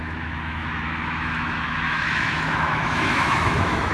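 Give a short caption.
A car drives past on the road.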